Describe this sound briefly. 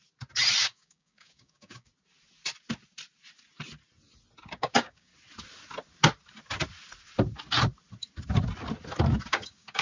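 A cordless drill/driver backing screws out of a door's latch plate in short runs, among clicks of loose hardware.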